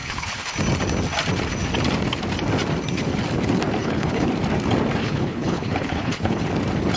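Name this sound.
wind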